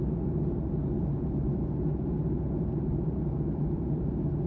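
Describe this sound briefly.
Steady low drone inside the cabin of a jet airliner in flight: engine and airflow noise.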